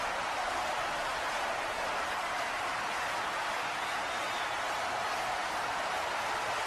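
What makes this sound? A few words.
noise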